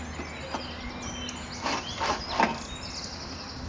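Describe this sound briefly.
Metal length profile of a NOVUM-XV coffin lowering device being slid off its corner unit: scraping and several metallic knocks and clanks.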